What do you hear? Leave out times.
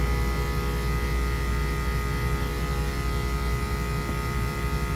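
Corded electric dog-grooming clippers running with a steady hum as they shave a Maltese puppy's matted coat.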